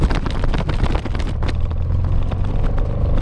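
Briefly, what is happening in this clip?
Honda XL700V Transalp's V-twin engine running under way on a gravel track, its low drone swelling and easing as the throttle changes, over a constant rattle of small knocks and jolts.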